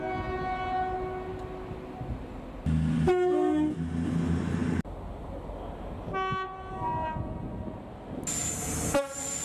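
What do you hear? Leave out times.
A run of short clips of British passenger trains sounding their horns, cut one after another: loud two-note horn blasts from different trains, each stepping between a higher and a lower note.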